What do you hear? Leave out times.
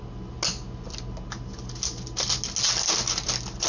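A few separate clicks of trading cards being handled.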